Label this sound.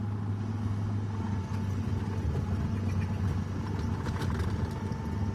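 engine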